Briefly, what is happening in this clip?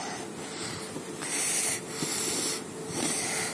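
A person breathing close by in a few short, hissy puffs, with faint light clicks in between.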